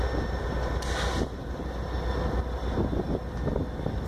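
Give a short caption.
Two diesel locomotives hauling a passenger train up a grade, their engines working under load with a steady, loud low drone that grows as the train comes closer.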